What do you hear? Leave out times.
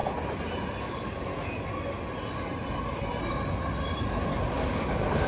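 A train running past on the rails: a continuous running noise of wheels and cars that swells and eases several times, with faint steady high tones over it.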